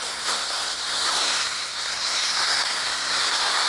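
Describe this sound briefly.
Footsteps crunching through dry leaf litter and brush, with twigs crackling and plants rustling against the walker, in an uneven, irregular rhythm.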